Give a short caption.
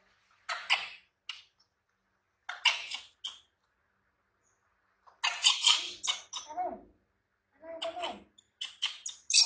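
A baby macaque giving short, high-pitched squeaks and whimpers in clusters, mixed with the crinkle of a disposable diaper being unfolded. Two faint falling cries come first.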